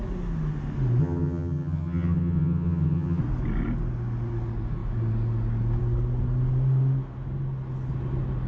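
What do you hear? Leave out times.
Chevrolet Camaro engine accelerating hard.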